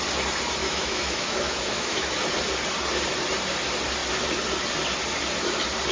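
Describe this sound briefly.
Water running steadily from a bathroom tap.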